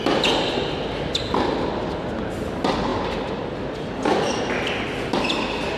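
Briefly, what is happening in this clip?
Tennis rally on an indoor hard court.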